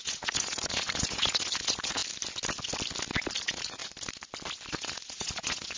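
Hard plastic toys and ball-pit balls clattering and rattling as they are handled, a dense, irregular run of quick clicks.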